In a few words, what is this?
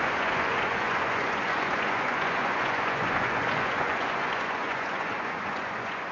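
audience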